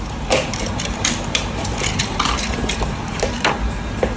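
Plastic parts of a yellow Transformers robot toy clicking and snapping as they are twisted during transformation: a run of irregular sharp clicks, the loudest about half a second in.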